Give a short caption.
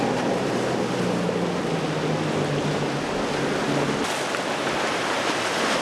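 Waves breaking and churning, with wind buffeting the microphone.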